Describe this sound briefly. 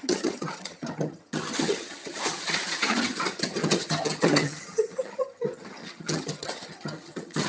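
A dog rough-playing on a bed, its vocal noises mixed with scuffling and rustling of the bedding, coming in irregular bursts with short lulls between.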